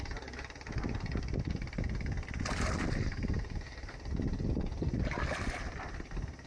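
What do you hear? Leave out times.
Hooked barramundi thrashing at the water surface beside a dock, splashing in several separate bursts over a steady low rumble.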